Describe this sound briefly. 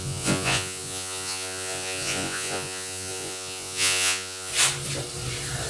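Spinach puri frying in hot oil in a pan.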